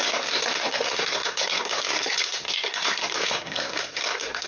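Thin clear plastic bag crinkling as it is handled, with the plastic push-in clips inside clicking and shifting against each other in a rapid run of small clicks.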